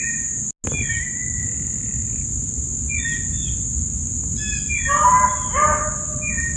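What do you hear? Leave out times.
Pack of beagles baying on a rabbit's trail.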